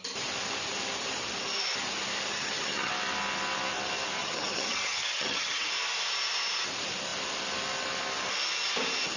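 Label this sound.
demolition hammer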